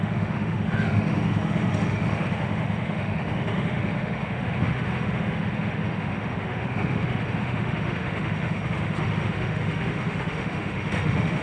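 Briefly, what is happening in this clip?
A cargo barge's engine running steadily under way.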